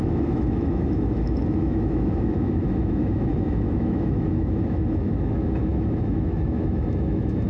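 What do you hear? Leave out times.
Airbus A320 airliner at takeoff thrust, heard from inside the cabin.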